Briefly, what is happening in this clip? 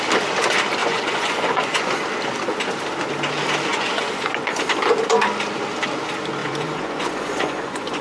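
Off-road vehicle driving along a rutted forest track, with irregular knocks and rattles as it rides over the bumps.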